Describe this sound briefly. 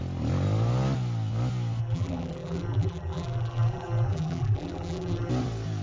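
Rusi trail motorcycle engine revved hard again and again under load.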